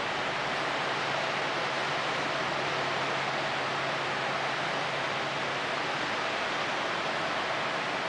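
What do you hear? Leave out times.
Steady din of heavy machinery at an industrial construction site, with a low hum underneath.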